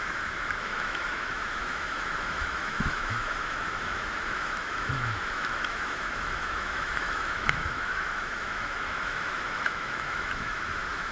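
Whitewater rapid rushing steadily, with a few faint knocks.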